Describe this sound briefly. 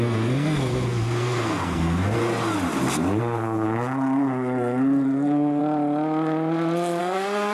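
Rally car engines revving hard as cars accelerate along a snow-covered stage, the engine note climbing again and again through the gears.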